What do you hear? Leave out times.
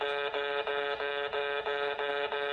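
Kintetsu in-station level crossing warning buzzer sounding its distinctive 'beh-beh' tone: a steady-pitched, reedy buzz pulsed rapidly and evenly, which signals a train approaching the crossing.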